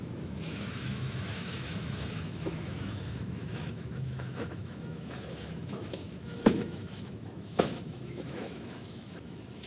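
Dry sand-cement powder handled by hand, with gritty rustling and scraping. A pressed disc of the powder cracks sharply twice, about six and a half and seven and a half seconds in. Near the end there is a burst of crumbling as dry chunks are crushed in a hand.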